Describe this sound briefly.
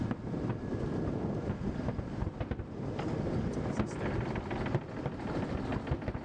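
Aerial firework shells bursting in quick succession over water, a dense run of bangs and crackles on top of a steady low rumble.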